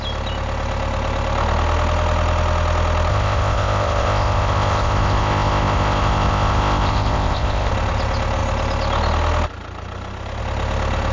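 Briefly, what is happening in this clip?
Tractor engine running steadily at idle.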